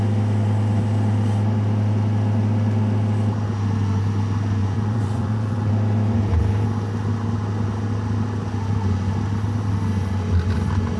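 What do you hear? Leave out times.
An engine running steadily at an even speed.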